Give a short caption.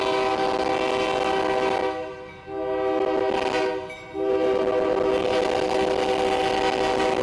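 Locomotive air horn of the Huntsville & Madison County Railroad's EMD SW9 switcher 8933, sounding the grade-crossing signal.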